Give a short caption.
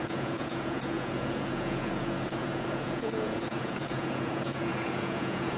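Scattered sharp clicks of a computer mouse and keyboard being worked, over a steady low hum.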